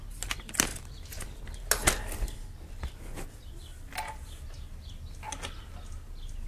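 Scattered light clicks and knocks from handling, as the camera is moved and set up over the open engine, over a low steady hum.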